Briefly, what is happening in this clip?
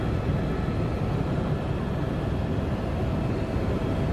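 Helicopter cabin noise: the steady drone of the engine and rotor heard from inside the cabin in flight.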